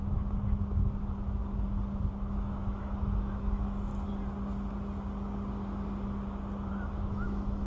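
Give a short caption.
A steady low mechanical hum under a haze of outdoor noise.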